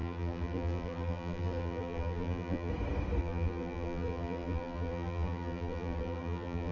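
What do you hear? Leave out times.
E231 series 0 commuter train running at speed, heard from inside the passenger car.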